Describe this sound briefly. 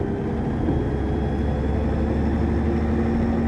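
Neoplan Centroliner bus's Voith Diwa 864.3E automatic gearbox and Mercedes-Benz OM 501 LA V6 diesel, heard close up through the gearbox hatch, running with frequent rattles and knocks.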